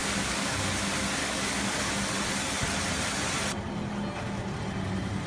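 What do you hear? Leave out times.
NF28-36 maize posho mill running at steady speed, a continuous mechanical hum.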